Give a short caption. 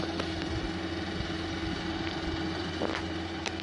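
Rural King RK55 tractor running steadily while pulling a Case 3450 round baler, a constant engine drone with a held hum.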